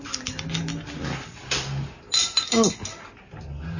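A dog vocalizing in the background, with one sharp, loud bark a little past two seconds in, and faint clicks of handling before it.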